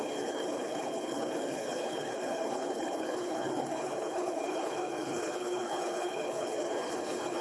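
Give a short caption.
Loud, steady, dense mechanical-sounding drone from a composed soundscape.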